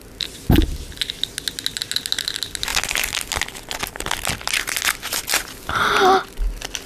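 Small plastic wrapper from a Zuru Mini Brands capsule being torn open and crinkled by hand: a dense run of sharp crackles and tearing, thinning out in the last couple of seconds.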